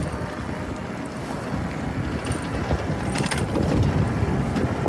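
Low rumbling road and wind noise from riding along a wet, slushy street; it gets louder about four seconds in.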